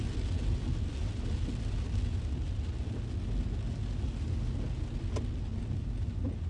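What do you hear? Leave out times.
Inside a moving car in heavy rain: a steady low road rumble with the hiss of tyres on the wet road and rain on the car.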